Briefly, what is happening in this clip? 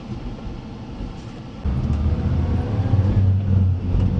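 Daihatsu Hijet kei mini truck engine running on the road, backfiring.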